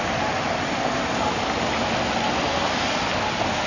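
Road traffic passing, a steady hiss of car tyres on wet pavement.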